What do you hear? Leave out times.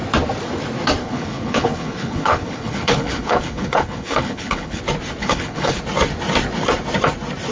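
Hand tool working wood.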